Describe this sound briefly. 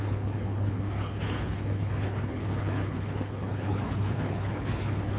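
Eatery background noise dominated by a steady, loud low mechanical hum, with a few faint clinks.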